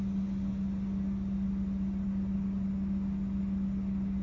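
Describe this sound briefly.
Steady machine hum: one low, unchanging tone over a light hiss, running without a break.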